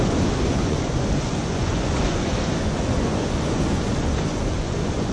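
Sea surf washing and churning against a concrete jetty wall, a steady rushing noise, with wind buffeting the microphone.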